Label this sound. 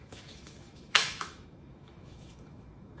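cardboard box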